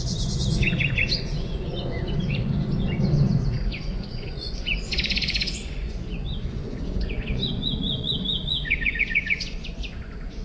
Niévroz, birds near the dead river.
Niévroz, les oiseaux au printemps près de la lône.